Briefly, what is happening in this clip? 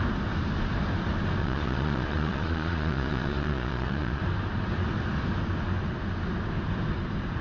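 Wind rushing over a body-mounted action camera's microphone while a snowboard slides and scrapes steadily down packed snow.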